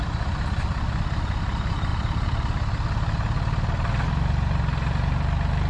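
Massey Ferguson 135 tractor engine running, the even low beat of the engine growing louder and heavier about four seconds in as it comes under load pulling the tractors chained behind it.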